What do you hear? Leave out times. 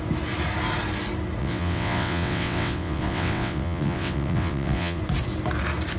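Plastic squeegee dragged in repeated strokes over a guitar back, working epoxy pore filler into the wood grain, over a faint steady hum.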